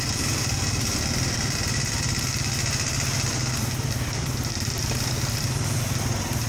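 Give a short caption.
ATV engine running steadily at trail-riding speed, heard from the rider's seat.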